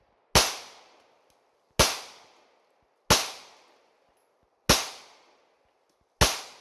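Five shots from a Glock 19 Gen5 9mm pistol, fired at a slow steady pace about a second and a half apart, each dying away over about half a second.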